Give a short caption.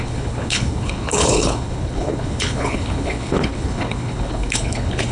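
Close-miked mouth sounds of a person chewing sticky rice cake (bandal-tteok): scattered wet clicks and smacks over a low steady hum.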